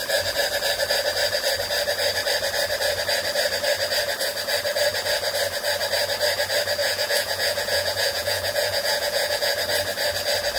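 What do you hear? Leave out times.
Jensen 20G model steam engine running steadily at speed on steam, belt-driving a small generator: a fast, even patter of exhaust beats and mechanical clatter over a steady whir.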